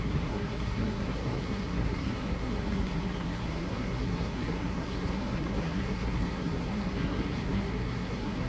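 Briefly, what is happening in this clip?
Chevrolet Prisma's dashboard air conditioning blowing steadily inside the cabin over the low rumble of the idling engine.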